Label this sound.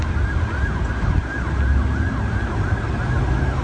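gunshot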